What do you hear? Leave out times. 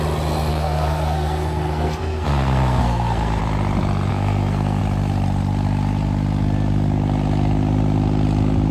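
Tractor diesel engines of John Deere 5310s running hard under full load in a tractor tug-of-war, a steady drone that slowly fades.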